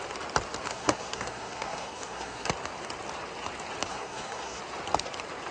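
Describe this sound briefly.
Rain falling steadily, with irregular sharp ticks of small hailstones striking the ground and nearby surfaces.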